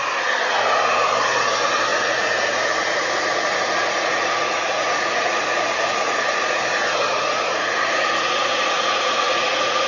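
Handheld hair dryer running steadily, a rush of air with a faint motor whine, blowing wet fluid acrylic paint outward across a canvas.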